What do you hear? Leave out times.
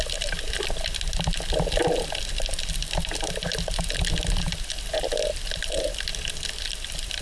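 Muffled underwater water noise picked up by a GoPro below the surface: steady sloshing and bubbling with many faint scattered clicks.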